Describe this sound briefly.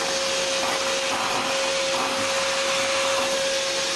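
Disnie 1000-watt vacuum cleaner running with a steady motor whine over the rush of air, sucking up dirt through its floor nozzle.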